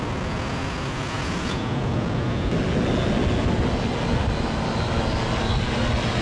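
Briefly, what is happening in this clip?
Cuta Copter quadcopter fishing drone's propellers buzzing as it flies back in low and sets down on the sand.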